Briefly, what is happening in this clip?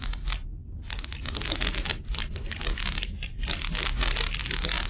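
Cabin noise of a car on the move, picked up by a windscreen dashcam: a steady low drone from the engine and tyres, under dense crackling and rattling clicks.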